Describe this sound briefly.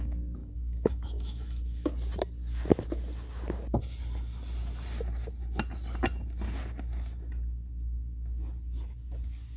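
Scattered small clicks and metallic clinks from handling rusted washers and working in a car footwell under the carpet.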